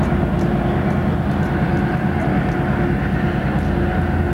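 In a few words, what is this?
diesel locomotive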